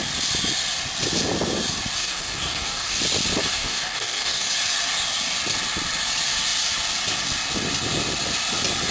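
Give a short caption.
GWR steam locomotives blowing off steam.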